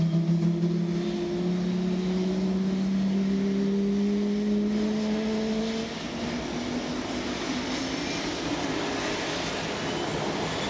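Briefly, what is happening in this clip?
Boeing F/A-18 Hornet jets' General Electric F404 turbofan engines starting and running on the ramp.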